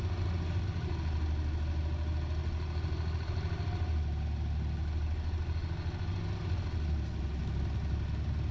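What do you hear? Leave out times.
Diesel engine of an Isuzu PJ-LV234N1 city bus, heard from inside the passenger cabin as the bus runs.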